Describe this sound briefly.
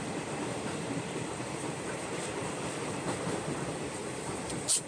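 Steady running noise of a moving passenger train heard inside the carriage: wheels rumbling on the rails.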